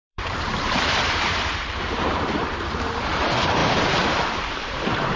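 Small sea waves breaking and washing up a gravelly beach, swelling twice, with wind buffeting the microphone as a low rumble. The sound cuts in abruptly about half a second in.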